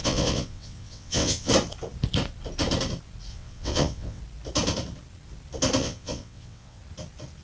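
Small puppy whimpering faintly in short whines about a second apart, frustrated at a dog flap it cannot get through.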